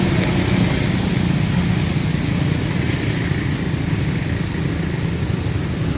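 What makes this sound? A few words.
road traffic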